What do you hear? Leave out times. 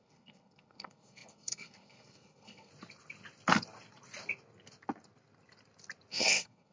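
Hand shifting wet fish and ice cubes in a plastic cooler: scattered soft wet squelches, clicks and knocks.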